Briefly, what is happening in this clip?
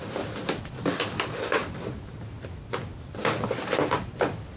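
A large folded paper sheet rustling and crackling as it is unfolded and smoothed flat by hand, in scattered crackles.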